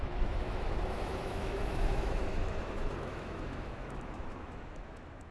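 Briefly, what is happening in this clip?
Jet engine rumble of a Boeing 747-400 rolling out after touchdown.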